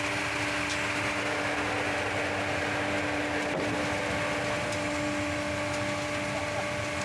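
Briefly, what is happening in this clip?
Twin-blade horizontal circular sawmill, its two electrically driven saw blades running and ripping lengthwise through a log: a steady motor hum under a loud sawing hiss.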